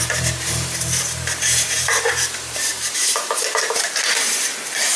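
Scattered light clicks and clinks of a thin aluminium beer can being turned over and handled, fingers pressing and tapping its wall.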